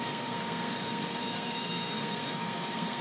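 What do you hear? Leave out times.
Willemin Macodel W408B five-axis mill cutting stainless steel with a 1 mm ball-nose end mill on a five-axis path, spindle at about 28,000 RPM. The result is a steady high whine over an even hiss of flood coolant spray.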